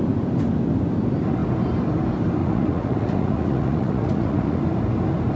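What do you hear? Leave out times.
Steady cabin noise of a jet airliner in flight: a continuous engine and airflow rumble, heaviest in the low end.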